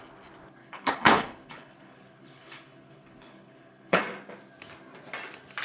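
A box being set down and handled on a table: a heavy double thump about half a second in, a sharp knock about three and a half seconds in, then lighter clicks and rustling.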